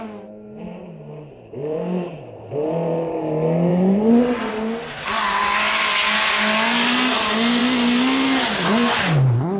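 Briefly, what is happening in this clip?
Volkswagen Golf Mk3 rally car's engine revving hard, its pitch climbing and dropping again and again as it shifts through the gears, over several loud passes. A hiss rides along with the loudest stretches.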